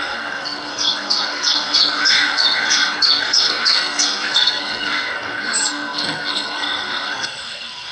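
Graphite pencil hatching on drawing paper: a quick run of short scratchy strokes, about three to four a second, loudest in the first half and fading toward the end.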